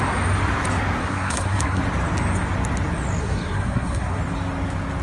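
Steady low outdoor rumble with a few faint clicks about one and a half seconds in, as electrical tape and bottle rockets are handled.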